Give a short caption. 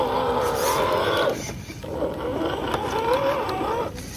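Electric motor and drivetrain of an RGT EX86100 V2 1/10 scale RC crawler whining as it climbs over wet rocks, the pitch wavering with throttle and load.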